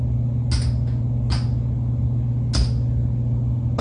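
Casino chips clicking together as they are picked up and stacked on a craps table: four separate short clicks, the last and loudest near the end, over a steady low hum.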